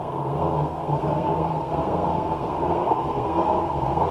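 Zipline trolley running along the steel cable: a steady, even hum with no breaks.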